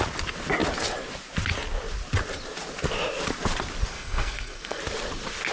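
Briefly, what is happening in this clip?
Footsteps of a hiker climbing a rocky forest trail: irregular knocks and scuffs of boots on rock and gravel, at an uneven pace.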